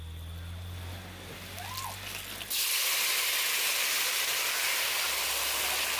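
Seasoned chicken pieces dropped into hot oil with curry and garlic in a pot over a wood fire, setting off a loud, steady sizzle that starts suddenly about two and a half seconds in.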